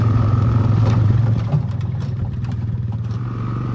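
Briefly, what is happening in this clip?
ATV engine running steadily while it tows a wheeled roping dummy, with a higher whine that comes and goes.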